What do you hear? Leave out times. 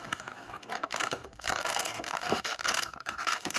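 Clear plastic action-figure tray crinkling and crackling as it is handled.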